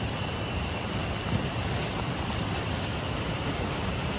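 Steady rushing of flowing water, as from a mountain stream.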